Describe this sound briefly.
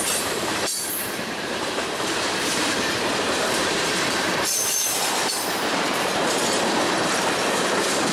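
CSX manifest freight train's covered hoppers and tank cars rolling past close by: a steady loud rumble of steel wheels on rail with clatter over the rail joints, and brief high wheel squeals a few times.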